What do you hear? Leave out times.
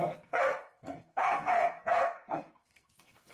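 Dog barking in clusters of two or three short barks, with quiet pauses between the clusters.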